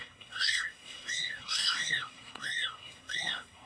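Newborn kitten mewing over and over: thin, high-pitched cries, each rising and falling, about one every half second.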